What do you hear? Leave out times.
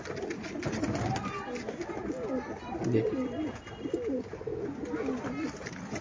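Domestic pigeons cooing, many low, wavering coos overlapping one another.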